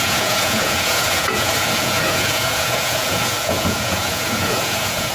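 Onion-tomato masala sizzling in the base of an aluminium pressure cooker as it is stirred with a wooden spoon. There is a single sharp knock about one and a half seconds in, and the sizzle slowly gets quieter.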